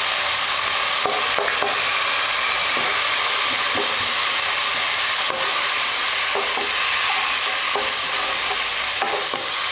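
Sliced onions, green chillies and ginger-garlic paste sizzling in hot oil in a nonstick pan, stirred with a wooden spatula in scraping strokes. A steady frying hiss that breaks off for an instant near the end.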